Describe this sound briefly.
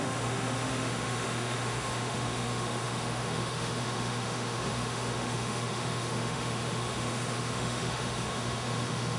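Steady fan hiss from bench soldering equipment, with a constant low hum and a thin steady whine.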